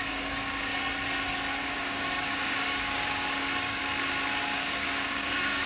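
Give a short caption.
Radio-controlled model helicopter flying aerobatic manoeuvres, its rotor and drive making a steady multi-toned whine.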